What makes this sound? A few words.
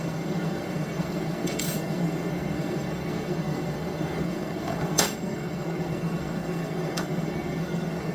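TIG welder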